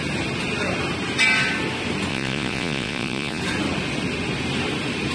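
Automatic mawa kettle running: the stirrer's motor and scraper arm turning through thickening milk in a steam-heated steel pan make a steady mechanical noise. A brief, louder, higher-pitched sound comes about a second in.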